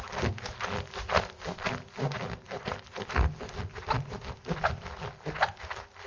Tubbing wet fake leather. Very annoying sound.